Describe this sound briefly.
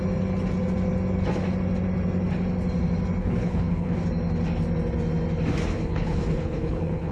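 Bus engine and drivetrain running under way, heard from inside the passenger saloon.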